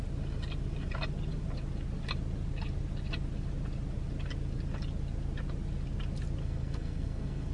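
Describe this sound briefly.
A person chewing pizza close to the microphone: many small, irregular mouth clicks. A steady low hum from inside the car runs underneath.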